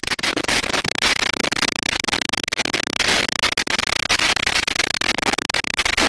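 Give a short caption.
Violent downburst storm.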